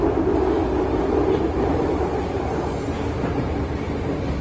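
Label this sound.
metro train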